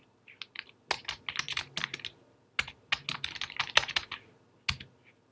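Computer keyboard typing: faint key clicks in quick bursts with short pauses, ending in a single keystroke about four and a half seconds in.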